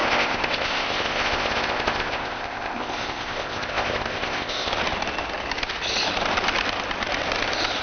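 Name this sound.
dove wings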